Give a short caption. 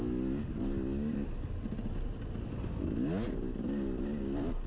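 Dirt bike engine revving hard and easing off again and again as it is ridden fast, its pitch climbing and falling with the throttle and gear changes.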